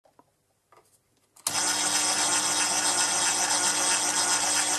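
Proxxon PD 250/E mini lathe running under power, a steady motor whir with a dense high hiss, as while cutting a thread. It starts suddenly about one and a half seconds in and cuts off just before the end.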